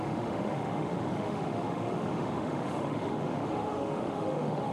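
Steady roar of cabin noise inside a Boeing 777-300ER airliner in flight, engines and rushing air blended into an even rumble. A faint steady whine joins in about three and a half seconds in.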